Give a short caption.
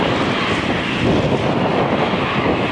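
Turbofan engines of a taxiing Embraer E-Jet regional airliner running at low taxi power: a steady jet noise with no change in level.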